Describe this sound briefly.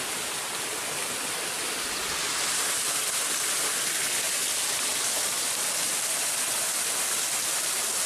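Small waterfall cascading down rocks.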